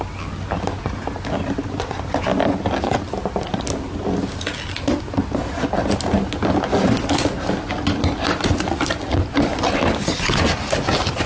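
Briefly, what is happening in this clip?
Cardboard box being opened by hand: tape picked and peeled off the cardboard and flaps worked open, with scattered scratches and clicks.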